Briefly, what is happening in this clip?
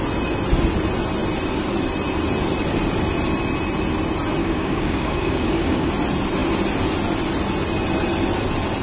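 Blown-film extrusion line running: a steady mechanical drone with a strong airy hiss, like blowers pushing air.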